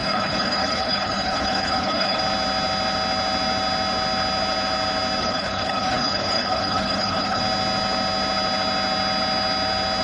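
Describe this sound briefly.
Steady hum of a helicopter in flight heard from on board: several unchanging tones over an even rush of noise, with no change in pitch or level.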